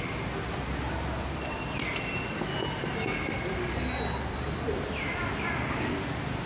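Outdoor ambience with short high calls that fall in pitch, heard near the start and twice more around four and a half seconds in. There is one sharp click about one and a half seconds in, followed by a few soft taps.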